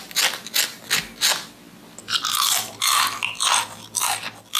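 Crispy seasoned french fries being bitten and chewed: a run of sharp crunches, about three a second at first, then denser and louder from about one and a half seconds in.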